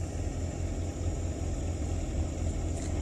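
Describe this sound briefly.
Low, steady background hum with faint hiss, without any sudden sounds.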